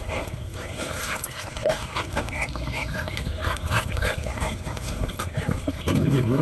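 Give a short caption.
Two puppies playing while walking on leash.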